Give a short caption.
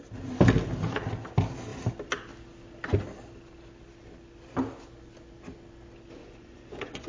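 Metal turntable chassis and motor parts being handled and fitted together: scattered knocks, clicks and clinks.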